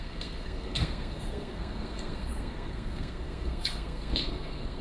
Beigan Township, Taiwan - Small village
Sound of the waves, Elderly, Small village